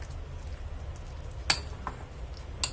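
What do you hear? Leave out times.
Steel spoon stirring thick semolina and yogurt batter in a glass bowl, clinking against the glass: a dozen or so sharp clicks at irregular intervals.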